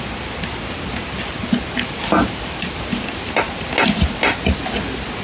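A few faint, sharp clicks and taps, about seven of them between one and a half and four and a half seconds in: a small charging jack being handled and pushed into a hole in the homemade drill's pipe body.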